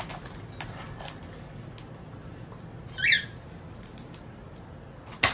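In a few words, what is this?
cockatiel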